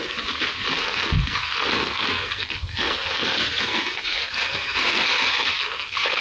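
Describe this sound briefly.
Dense undergrowth of leaves, grass and stems rustling and crackling as people push through it on foot.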